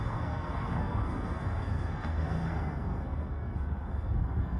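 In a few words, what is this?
engine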